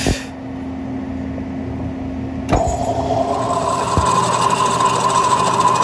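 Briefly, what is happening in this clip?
Metal lathe running with a threaded truck axle shaft turning in its chuck, with a few sharp clicks.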